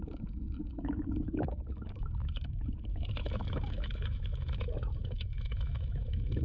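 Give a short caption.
Underwater sound of a four-inch gold suction dredge working the stream bed: a steady low drone from the dredge's motor and pump carried through the water, with scattered knocks of stones rattling into the intake nozzle. It is muffled by the camera's underwater housing.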